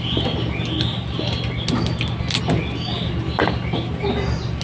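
Cooked crab shell cracking as it is broken apart by hand, with a few sharp cracks and the loudest about three and a half seconds in. Small birds chirp in the background through the first half.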